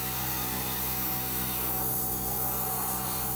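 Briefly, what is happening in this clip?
Master Airbrush G22 spraying paint: a steady hiss of air over the even hum of its air compressor motor.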